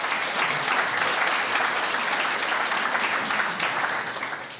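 Audience applauding, starting suddenly after a talk ends and dying away near the end.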